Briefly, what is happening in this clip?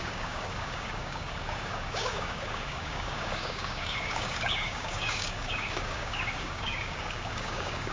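Creek water running in a steady trickle.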